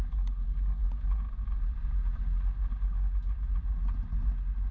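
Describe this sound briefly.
An off-road 4x4 driving slowly over a rough dirt track, with a heavy, steady low rumble of engine and drivetrain. Scattered knocks and clatter come from the vehicle jolting over bumps.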